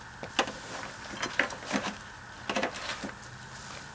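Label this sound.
gardening handling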